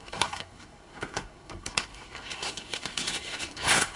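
Small plastic and metal clicks as a cash binder's zip pouch is handled, ending in a louder clatter of £1 coins tipped out and landing together near the end.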